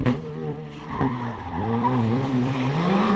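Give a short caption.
Rally cars driven flat out one after another: a Hyundai i20 rally car, an old Volvo 240 and a Škoda Fabia rally car, engines revving hard and rising and falling through gear changes.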